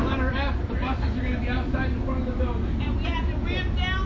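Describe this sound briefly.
Voices of people talking as passengers leave a train onto a station platform, over the steady low rumble of a train standing at the platform.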